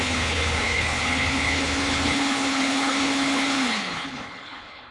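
Nutribullet blender motor running steadily while blending a runny batter of oats, egg whites and almond milk, then winding down with a falling pitch and stopping about four seconds in.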